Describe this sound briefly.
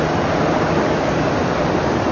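Wild turkeys calling faintly.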